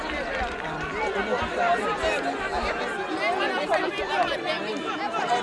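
Several people's voices talking over one another in steady, overlapping chatter, as from spectators grouped near the microphone.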